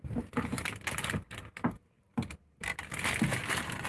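Quick irregular clicks and rustling from wiring, plastic connectors and a cylindrical motor capacitor being handled, with a short break of near silence about two seconds in.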